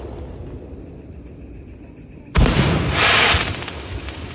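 5-inch aerial firework shells bursting with one sharp bang about halfway through, followed by a short hissing crackle from the crackling stars.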